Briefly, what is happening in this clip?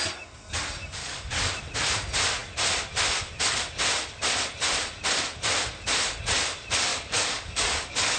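JNR Class C56 steam locomotive C56 160 starting off.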